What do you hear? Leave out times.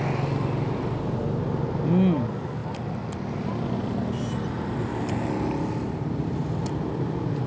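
Steady road traffic from a city street.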